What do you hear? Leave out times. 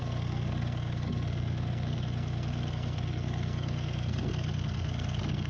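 Cessna 172S's four-cylinder Lycoming engine and propeller droning steadily in flight.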